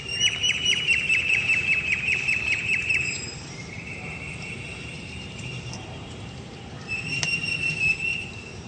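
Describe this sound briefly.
A bird calling: a high, thin held note that breaks into a fast trill.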